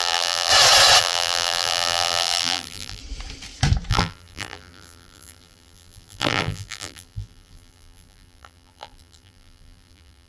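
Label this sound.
cordless drill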